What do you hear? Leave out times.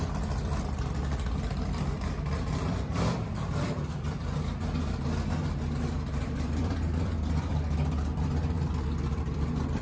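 Dirt-track race car engine running at a steady idle.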